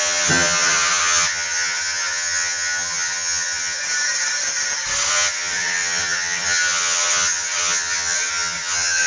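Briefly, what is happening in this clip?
A few scattered knocks and taps.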